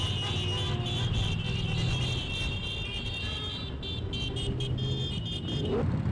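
A large column of motorcycles riding past, their engines running together, with a high steady tone over them that stops about five and a half seconds in. One engine revs briefly just after.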